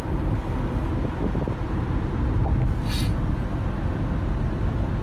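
Steady road and engine noise heard inside a car's cabin while driving at highway speed. A brief hiss comes a little after two and a half seconds in.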